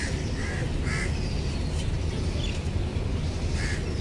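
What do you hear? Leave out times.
Birds calling outdoors.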